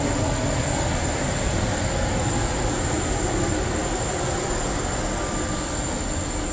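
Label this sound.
jet engine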